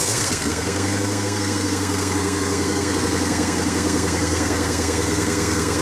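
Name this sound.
car engine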